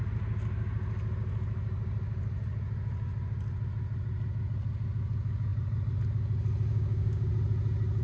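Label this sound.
truck engine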